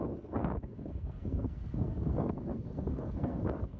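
Loud, gusty wind buffeting a phone's microphone.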